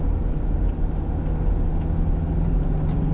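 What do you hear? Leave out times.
Steady low drone of a Mitsubishi Pajero Sport driving on a snow-covered road, its engine and tyre noise heard from inside the cabin.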